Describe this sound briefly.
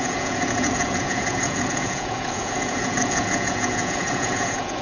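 Metal lathe running while a single-point tool turns a metal rod, cutting off curly chips.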